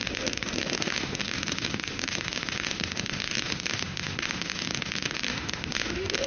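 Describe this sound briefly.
Dense, steady crackling made of many rapid, irregular small clicks.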